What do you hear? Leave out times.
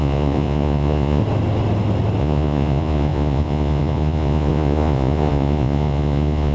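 Steady drone of a vehicle driving along a road: engine and road noise, heard from a camera mounted on the vehicle.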